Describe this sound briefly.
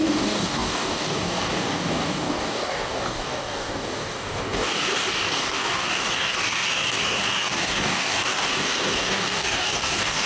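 Model trains running on a layout.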